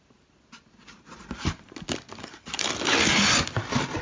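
Plastic bags of LEGO pieces crinkling as they are handled and pulled out of a cardboard box: a few light clicks and rustles, then a loud burst of crinkling lasting about a second, a little past halfway.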